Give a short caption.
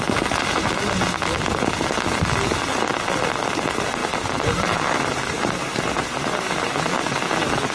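Steady rain with a dense patter of drops striking an umbrella close by.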